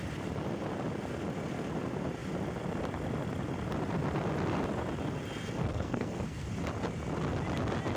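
Motorcycles running along a road, their engine noise under a steady rush of wind buffeting the microphone of a phone carried on a moving bike.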